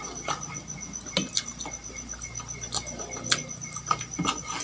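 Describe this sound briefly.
Fingers mixing rice with tomato chutney on a metal plate: faint, irregular sticky clicks and taps.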